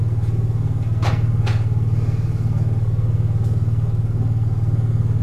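Steady low droning hum with a fine, even pulsing texture. Two soft clicks come about a second in.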